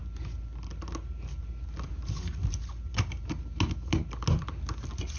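Plastic LEGO bricks clicking as pieces are pressed and snapped together by hand, with a run of sharper, louder clicks about three and a half to four and a half seconds in.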